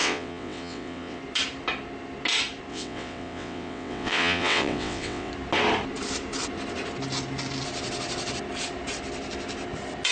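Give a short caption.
Small steel parts of a magnetic-base dial indicator stand clicking and clinking as they are handled, taken apart and fitted back together on a workbench.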